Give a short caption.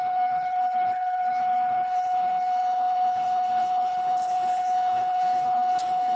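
Level-crossing warning alarm sounding one steady, unbroken high tone.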